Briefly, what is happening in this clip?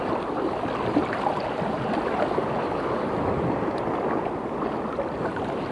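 Estuary water lapping and rushing around a wading angler, a steady wash of noise that rises and falls a little.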